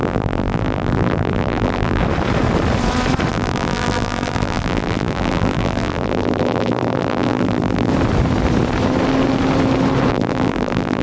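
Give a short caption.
A DJI F550 hexcopter's six electric motors and propellers whirring in flight, heard from the onboard GoPro with a steady rush of wind over its microphone. The motor hum shifts slightly in pitch as the craft manoeuvres.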